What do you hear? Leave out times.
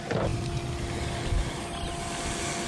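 A few knocks and thumps.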